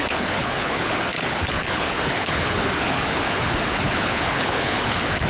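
Steady outdoor hiss with a scattering of small, sharp metallic clicks as a coax connector is fitted and positioned in the jaws of a ratcheting coax crimp tool.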